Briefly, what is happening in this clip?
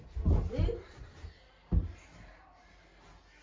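Irregular thumps and knocks of a mini basketball game: a small ball bouncing on carpet and striking an over-the-door mini hoop, rattling the door it hangs on.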